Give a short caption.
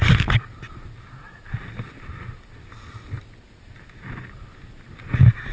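Deep powder snow swishing under a rider going downhill, with wind noise on the microphone and a few sharp thumps from the camera being jolted.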